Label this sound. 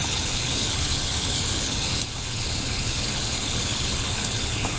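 frying oil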